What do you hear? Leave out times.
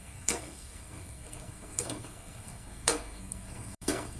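Colourful fryums sizzling in hot oil in a kadai.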